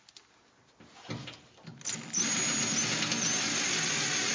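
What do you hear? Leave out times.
Cordless drill driving a self-tapping screw into the van door's sheet metal: two short blips of the trigger.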